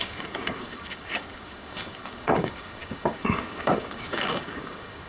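Handling noise of a folded strip of thin cardboard art cards being unfolded: scattered soft clicks and taps of card, the sharpest about two and a half and three and a half seconds in, with light rubbing of card near the end.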